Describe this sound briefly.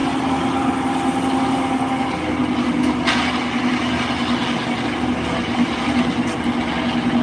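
Diesel engine of a self-loading concrete mixer truck running under load, a steady drone whose pitch shifts up and down a few times as it works.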